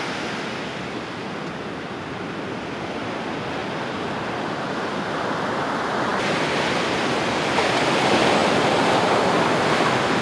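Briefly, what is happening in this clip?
Ocean surf breaking on a sandy beach: a steady rushing wash of waves that swells and fades as each set rolls in, with a few abrupt changes in level.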